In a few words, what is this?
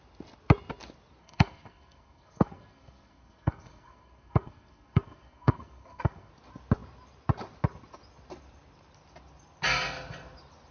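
basketball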